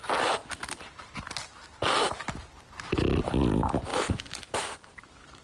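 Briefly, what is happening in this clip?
French bulldog gnawing and chewing a wooden stick.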